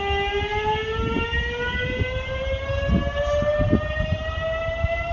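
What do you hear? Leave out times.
BM 73 electric train pulling out, its traction motors whining. The whine holds one pitch.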